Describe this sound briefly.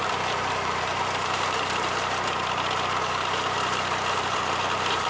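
Lawnmower engine running steadily at a constant speed, with no revving.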